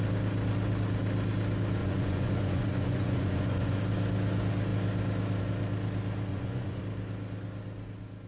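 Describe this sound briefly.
A fishing boat's inboard engine idling steadily with a fast, even beat.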